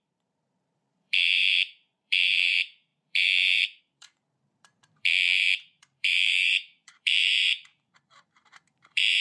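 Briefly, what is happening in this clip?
Fire alarm horn sounding in the code 3 (temporal-3) evacuation pattern.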